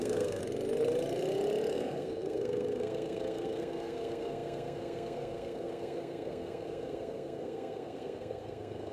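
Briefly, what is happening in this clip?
Motorcycle engine heard from on board, accelerating with its pitch rising in steps, under heavy wind and road noise in a tunnel.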